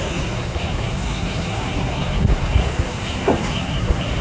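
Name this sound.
hand saw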